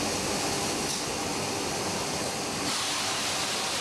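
Homag CNC working center running: a steady rushing hiss with a faint underlying machine hum. The hiss turns brighter about three seconds in.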